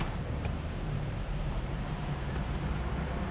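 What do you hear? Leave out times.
City street traffic: a steady low rumble of passing vehicles.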